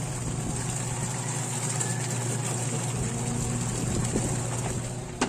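Whirlpool top-load washing machine on its wash cycle: the motor turning the pulsator with a steady hum while the water churns and sloshes in the tub, driven by a manual wash timer fitted in place of its failed controller board. The hum stops about four and a half seconds in, followed by a sharp click.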